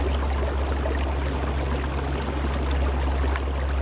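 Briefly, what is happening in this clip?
Shallow stream, partly iced over, flowing steadily over rocks: an even rush of water with a steady low rumble underneath.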